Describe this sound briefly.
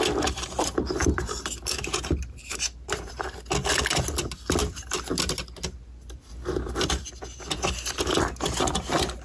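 Handling noise from a plastic 00-gauge model train held close to the microphone.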